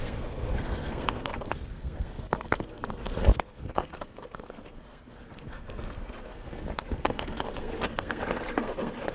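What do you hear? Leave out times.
Enduro mountain bike ridden fast down a dirt trail: wind rushing over the camera microphone, tyres running over dirt and stones, and the bike rattling and clicking over bumps.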